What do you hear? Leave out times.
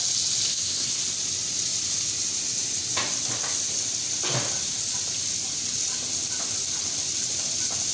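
Marinated chicken strips frying in oil in a nonstick pan: a steady high sizzle, with a few sharp clicks scattered through it.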